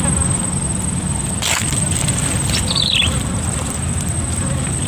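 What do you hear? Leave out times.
A steady, high insect drone.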